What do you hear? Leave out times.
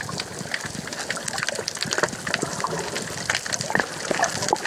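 Muffled underwater sound picked up by a camera held below the surface: a steady wash of water with many scattered sharp clicks and crackles.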